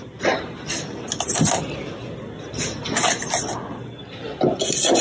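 Scattered light clicks and rustling handling noise from a handheld phone camera being carried and moved, with a louder brief burst of noise near the end.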